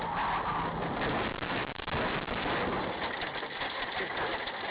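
Car on the move: a steady rush of road and wind noise with crackles, swelling about one and a half seconds in.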